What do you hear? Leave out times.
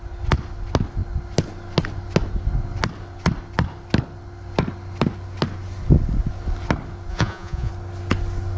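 Red rubber mallet repeatedly tapping a marble paver down into its bed.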